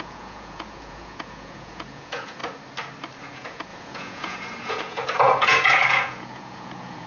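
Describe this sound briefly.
A cat scrambling on a sisal-wrapped cat tree.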